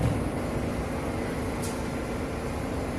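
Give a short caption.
R62A subway train standing at the platform, giving a steady low rumble and hum.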